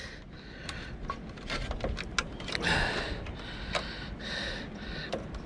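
Scattered light clicks and rattles of wires and connectors being handled inside an RV rooftop air conditioner's electrical box, over low steady background noise.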